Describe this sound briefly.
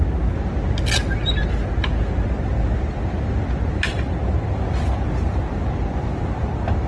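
Scattered sharp clicks and light knocks from camping gear being handled.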